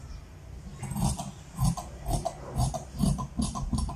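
Fabric scissors cutting through lining cloth along a chalk line: a run of short snips, about three a second, starting about a second in.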